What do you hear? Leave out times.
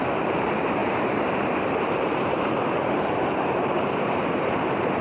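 Swift mountain stream rushing over boulders, a steady rush of white water.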